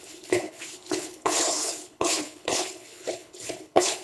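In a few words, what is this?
spatula stirring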